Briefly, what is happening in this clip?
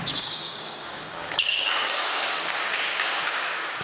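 Table tennis rally and play between points: a plastic ball clicking off paddles and the table, with short high squeaks from sneakers on the wooden gym floor.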